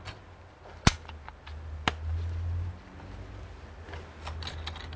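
Two sharp clicks about a second apart, the first the loudest, then a quick run of lighter clicks and ticks near the end: small parts being handled and pressed into place by hand inside an open Dell Alienware 15 R3 laptop.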